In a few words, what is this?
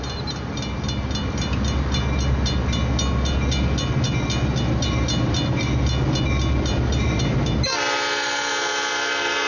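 train horn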